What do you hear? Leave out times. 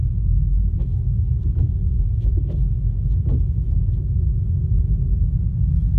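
Car driving on a snow-covered road, heard from inside the cabin: a steady low rumble of engine and tyres on snow and slush, with scattered faint clicks and knocks.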